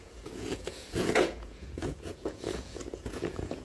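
Knife blade cutting along the packing tape on a cardboard box: scratchy scraping strokes, with one louder sharp stroke about one and a half seconds in.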